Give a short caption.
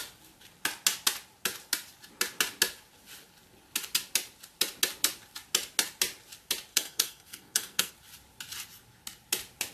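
Kitchen knife cutting a crisp peeled apple held in the hand.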